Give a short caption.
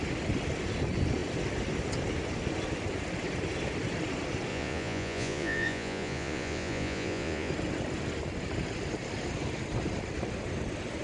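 Slow road traffic: cars rolling past at low speed, their engines and tyres making a steady rumble.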